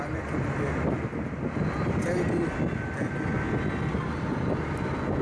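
Steady engine and road noise inside a moving car's cabin, with a man's voice over it.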